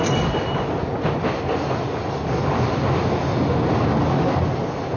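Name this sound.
subway train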